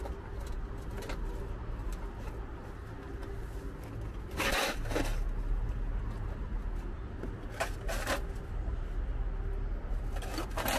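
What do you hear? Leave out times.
Metal hand tools (ratchets, sockets and spanners) clinking in a steel tool tray as it is carried. A scattering of short, sharp clinks.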